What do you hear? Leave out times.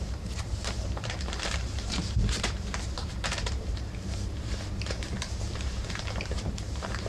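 Newspaper crinkling and rustling under the paws of four-week-old rough collie puppies as they scramble about and play on it, in quick, irregular crackles.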